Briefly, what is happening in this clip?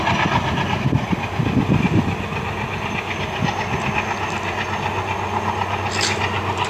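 Passenger train running along the track, a steady rumble with irregular low thumps through it.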